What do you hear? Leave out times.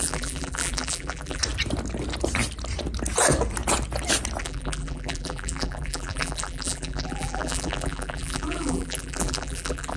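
Shiba Inu puppies lapping and chewing soaked kibble from a stainless steel pan: a steady run of small wet clicks and slurps.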